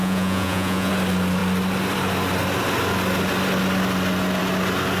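Engine of a small tracked rice-hauling cart running steadily as the cart drives across the field, the hum dipping briefly near the middle.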